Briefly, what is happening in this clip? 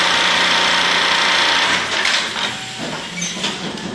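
Brother industrial programmable pattern sewing machine stitching a clamped template at speed: a couple of sharp clunks.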